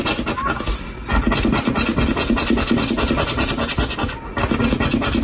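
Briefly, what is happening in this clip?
A green plastic coin-shaped scratcher rubbed quickly back and forth over a scratch-off lottery ticket, scraping off the coating in fast strokes.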